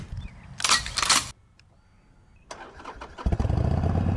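Harley-Davidson Iron 883's air-cooled 883 cc V-twin starting about three and a half seconds in and then idling steadily. Before that, two loud bursts of rustling as leather riding gloves are pulled on.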